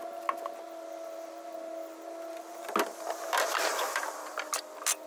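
Clicks and knocks of hand tools and hardware being handled, about halfway through, over a steady hum of a few held tones. Near the end a cordless drill runs briefly.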